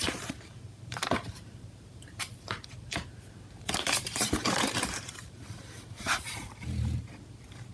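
A folded paper collector's leaflet being handled and unfolded, crinkling and crackling in short bursts, with a denser run of crackling about three and a half to four and a half seconds in.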